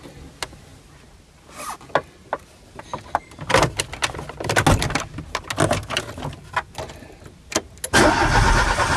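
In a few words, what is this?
car engine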